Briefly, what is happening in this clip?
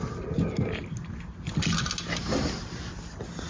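Wall light switch handled in the hands while a stranded wire is fitted to its terminal: a few scattered small clicks and metallic rattles.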